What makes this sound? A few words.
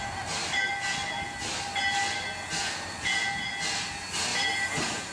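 locomotive bell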